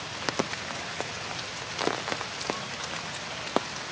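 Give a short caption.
Steady rain falling, with many scattered sharp drop hits.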